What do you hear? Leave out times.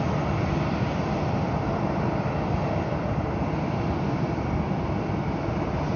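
Steady jet whine and rumble from a parked WestJet Boeing 737-800, level and unchanging.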